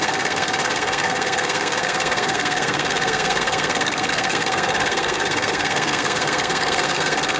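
Old film projector running: a rapid, even mechanical clatter with a steady whine.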